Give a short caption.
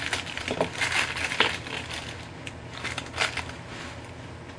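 Small clinks, clicks and rustling of gloved hands fitting hardware onto a toilet's brass closet bolt at the base of the bowl.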